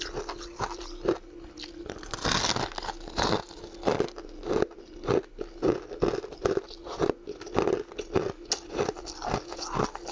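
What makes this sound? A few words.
ice eating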